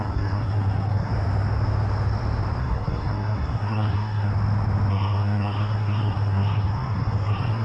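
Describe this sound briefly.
Steady high-pitched insect drone over a constant low rumble.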